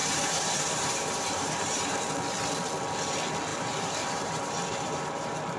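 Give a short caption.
Dosa batter sizzling on a hot cast-iron tawa as it is poured and spread in a spiral with a ladle.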